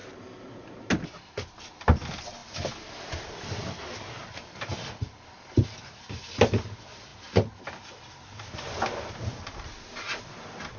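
Irregular knocks and thumps, about half a dozen, scattered over several seconds: things being handled and set down on a table as a person sits down at it.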